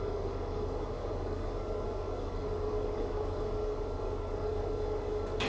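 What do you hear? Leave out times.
Steady low electrical hum.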